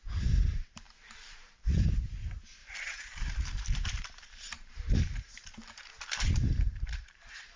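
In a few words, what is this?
thumps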